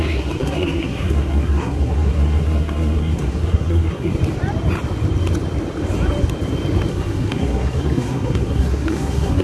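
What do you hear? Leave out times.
Outdoor street ambience: distant road traffic over a steady, uneven low rumble.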